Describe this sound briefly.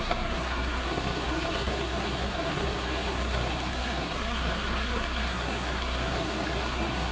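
Proton Inspira (Mitsubishi Lancer 2008) engine idling steadily, its accessory drive belt turning over a new auto-tensioner and idler pulleys. The engine is running fine with the new belt parts in place.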